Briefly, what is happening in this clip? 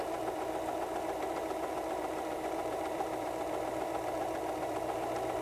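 White 1735 domestic sewing machine starting up and running at a steady speed, stitching a wide three-step zigzag along a fabric edge to finish it against fraying.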